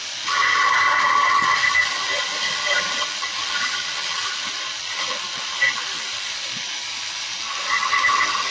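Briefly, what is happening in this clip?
Dremel rotary tool with a carbide bit running and grinding locating notches into the edge of an Ultracal gypsum-cement mold.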